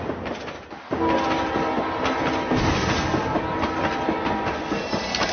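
Train horn sounding one long steady blast, starting about half a second in and stopping just before the end, over the rumble and clickety-clack of train wheels on rail joints.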